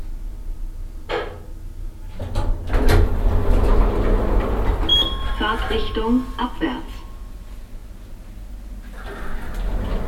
a second recording of the same elevator - now driving downwards
soundmap d - social ambiences and topographic field recordings
Wolfsburg, Germany